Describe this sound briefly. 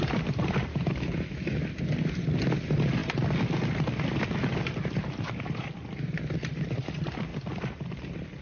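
Loud rushing noise like wind and surf, with a steady deep rumble beneath and many crackles.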